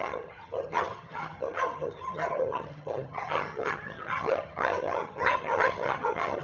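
Many kennelled dogs barking at once, short barks and yips overlapping one after another.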